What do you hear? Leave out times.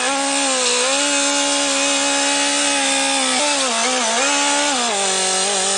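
Telehandler engine running, its pitch dipping and rising several times as the boom and hay grapple are worked to lift and move hay bales.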